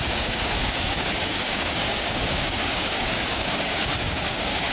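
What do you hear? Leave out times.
Water pouring over a low river weir and churning into foam below: a loud, steady rush.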